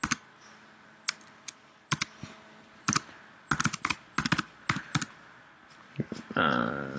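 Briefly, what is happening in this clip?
Computer keyboard being typed on: sharp key clicks in irregular short runs.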